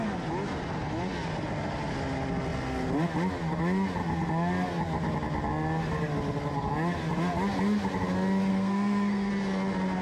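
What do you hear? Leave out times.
Arctic Cat M800 snowmobile's two-stroke twin engine, fitted with a BMP aftermarket exhaust can, running hard under way at fairly steady high revs.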